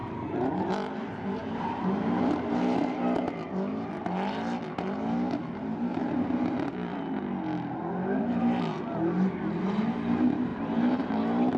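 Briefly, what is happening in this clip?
Subaru WRX STI's turbocharged flat-four engine revving up and falling back again and again as the car drifts, with tyres squealing and skidding.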